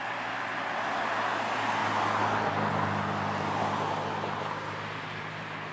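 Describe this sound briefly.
Street traffic: cars and electric trolleybuses passing one after another, the tyre and road noise swelling and fading with each pass.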